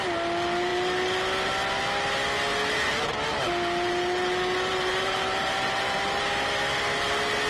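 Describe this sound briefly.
Racing car engine lapping a track, revs climbing hard in gear with two quick upshifts where the pitch drops suddenly.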